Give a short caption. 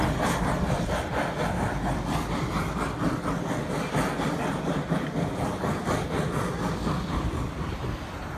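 Denver & Rio Grande Western No. 346, a narrow-gauge C-19 class 2-8-0 steam locomotive, moving off: steam exhaust and the clatter of its wheels on the rails, slowly fading as it draws away.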